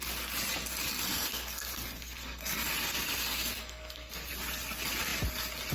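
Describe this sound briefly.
Clear plastic wrapping crinkling and rustling in irregular swells as it is pulled along and off a long fishing rod.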